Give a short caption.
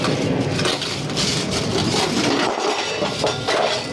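Scrap metal from an air-conditioning unit being broken down: continuous clattering, crunching and knocking of sheet metal and parts being handled and tossed.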